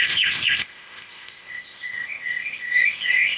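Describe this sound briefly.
Several wild birds singing and calling, a mix of quick chirps and rapid trills.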